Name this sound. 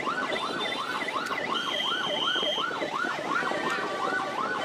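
siren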